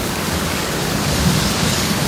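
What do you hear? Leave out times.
Heavy rain falling steadily, with thunder rumbling.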